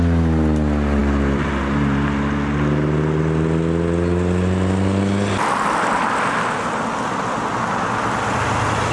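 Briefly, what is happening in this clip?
Car engines accelerating away one after another, in short clips joined by abrupt cuts.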